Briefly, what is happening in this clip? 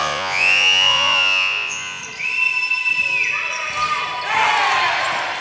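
A basketball being dribbled and bouncing on a sports hall floor, with indistinct voices and shouts echoing through the large hall.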